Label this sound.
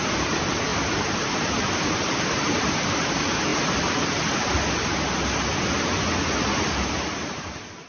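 frying pan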